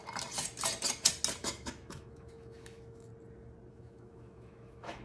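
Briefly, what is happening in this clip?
Metal screw band being twisted finger-tight onto a glass pint canning jar.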